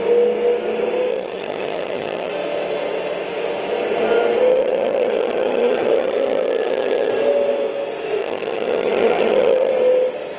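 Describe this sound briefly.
Hydraulic pump of a Huina 1/14 K970 RC excavator running with a steady whine that wavers in pitch as the arm and plier attachment move under load.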